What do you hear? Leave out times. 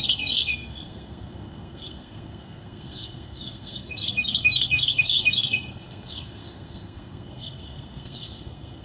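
Northern cardinal singing.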